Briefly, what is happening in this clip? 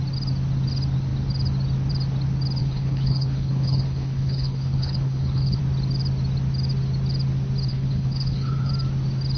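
Outdoor ambience: a steady low hum.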